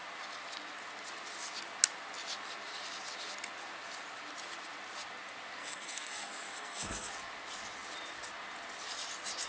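Gloved hands handling an engine piston and its piston rings: small metal ticks over a faint steady hiss, one sharp click about two seconds in, and a dull thump about seven seconds in.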